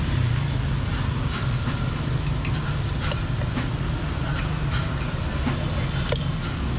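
Steady low rumble of street traffic, with scattered light clinks of a metal spoon and tin can against pots and pans.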